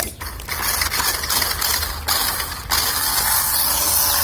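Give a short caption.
A toy RC rock crawler's small electric motor and plastic gearbox whirring and ratcheting steadily, with its wheels churning in loose sand.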